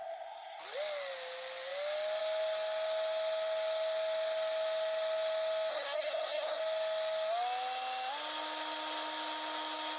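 Cordless drill starting up and running at low, steady speed as it drives a 5 mm glass drill bit into a glass test tube, with the motor's whine and a high hiss. Near the end the whine steps up in pitch twice as the drill speeds up.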